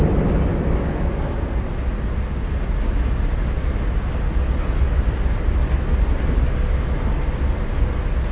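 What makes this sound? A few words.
rumble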